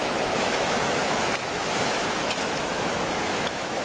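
Surf washing up a flat sandy beach close by: a steady, loud rush of breaking waves and foaming water.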